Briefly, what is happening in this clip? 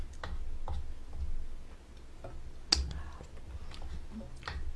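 Close-miked eating: wet chewing and mouth clicks, with a wooden spoon knocking and scraping against a large metal pot as the last of the sauce is scooped out.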